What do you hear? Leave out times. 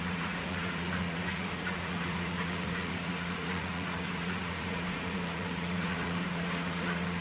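Hand milking: streams of milk squirting from a cow's teats into a plastic bucket, a continuous hiss with a steady low hum underneath.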